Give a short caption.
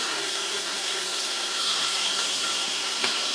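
Roomba robot vacuum running: a steady whir of its motor and brushes with a thin, constant whine on top, and a few light knocks.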